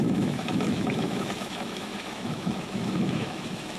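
Hand-lever street water pump being worked, water gushing from its spout into a plastic canister. The splashing swells and eases with the pump strokes, about once a second.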